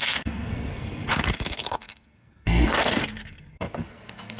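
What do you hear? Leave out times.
A car tyre rolling over and crushing a string of objects, a plastic toy and wrapped packages among them.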